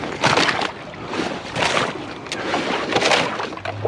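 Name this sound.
footsteps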